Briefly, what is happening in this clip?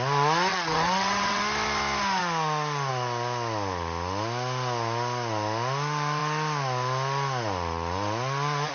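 Two-stroke gas chainsaw cutting through a dead tree trunk, running at high revs with its pitch dipping and recovering over and over as the chain bites into the wood.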